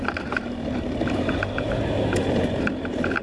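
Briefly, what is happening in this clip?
Dirt bike engine running under load while being ridden, its pitch rising and falling with the throttle, with repeated clicks and clatter throughout.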